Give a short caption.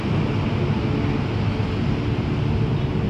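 A steady low engine hum with pitched lines.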